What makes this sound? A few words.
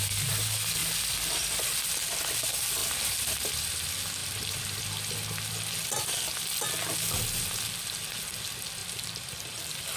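frying onion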